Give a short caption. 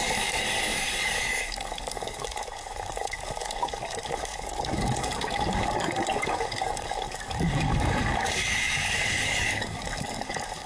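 Scuba diver breathing through a regulator underwater.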